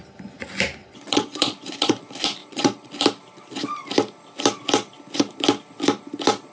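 Repeated sharp knocks on a hard surface, about two or three a second, irregularly spaced.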